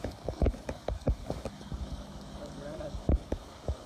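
Irregular sharp knocks and thumps close to the microphone, about a dozen in four seconds, loudest about two-thirds of a second in and again near the end.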